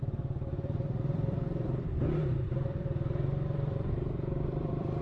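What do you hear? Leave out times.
KTM 200's single-cylinder engine running steadily as the motorcycle rides along at an even pace.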